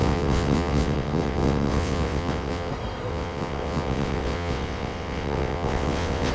Mews Rd, Fremantle WA, Australia - Freight Train Passing Ferris Wheel on the Esplanade
Another recording of the freight train rolling through Fremantle. No sprinklers on the tracks in this section. Recorded with a Zoom H2n with ATH-M40X headphones.